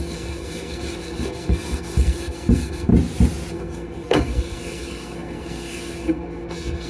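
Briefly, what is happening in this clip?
A damp cloth rubbing and wiping the white plastic inside of a refrigerator, with a few sharp knocks of plastic parts being bumped.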